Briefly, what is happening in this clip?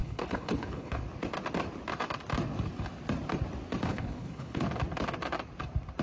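Fireworks display.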